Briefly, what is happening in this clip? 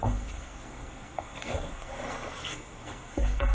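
A thin hand tool scraping and rubbing wet acrylic paint off the face of a small stretched canvas in irregular strokes.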